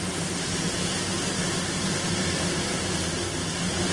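Shrimp, garlic and cilantro sizzling in hot oil in a wok over a gas burner at medium-high heat, a steady hiss with a low hum beneath.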